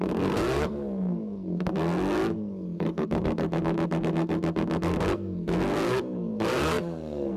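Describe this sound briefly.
Peripheral-ported Mazda 13B rotary engine being blipped a dozen or so times, each time rising sharply to a loud blast and falling back toward idle. Its exhaust is firing through a traffic cone held over the tailpipe as a makeshift megaphone.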